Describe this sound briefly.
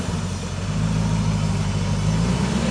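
Koenigsegg CCX's 4.7-litre V8 running at low speed, its revs rising and falling again and again in light blips of the throttle while maneuvering.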